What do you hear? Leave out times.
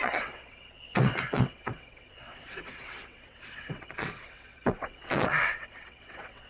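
Crickets chirping in a steady, evenly pulsing trill, broken by a few sharp knocks and scrapes.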